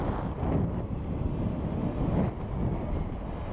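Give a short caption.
Airflow buffeting the camera microphone in paraglider flight: a steady, loud, low rumble of wind.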